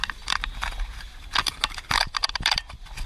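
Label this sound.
camera handling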